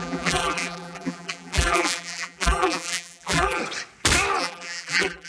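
A series of six heavy thuds, roughly one a second, each with a short ringing tail and each quieter than the last.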